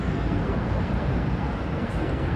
British Library, Greater London, Vereinigtes Königreich - British Library, London - Venue ambience a few minutes before the 'In the Field' symposium
British Library, London - Venue ambience a few minutes before the 'In the Field' symposium.
Five minutes later 'In the Field' - a symposium 'exploring the art and craft of field recording' - was opened vis-à-vis in the British Library's conference center. Presenters included Ximena Alarcón, Angus Carlyle, Des Coulam, Peter Cusack, Simon Elliott, Felicity Ford, Zoe Irvine, Christina Kubisch, Udo Noll – Radio Aporee, Cheryl Tipp, David Vélez, Chris Watson, and Mark Peter Wright.
[I used a Hi-MD-recorder Sony MZ-NH900 with external microphone Beyerdynamic MCE 82].
London Borough of Camden, UK, February 2013